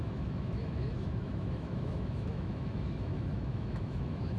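Steady cabin noise inside an Embraer ERJ-175 jetliner in flight: a loud, even, low rumble of airflow and its two turbofan engines.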